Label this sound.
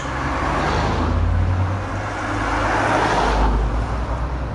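truck engine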